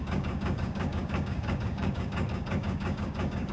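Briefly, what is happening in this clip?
Narrowboat's inboard diesel engine running steadily at low cruising revs, a constant low, even pulse throughout.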